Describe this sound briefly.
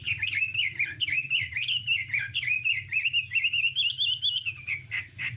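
Chinese hwamei singing: a loud, unbroken run of fast, varied whistled and warbled notes that slide up and down in pitch.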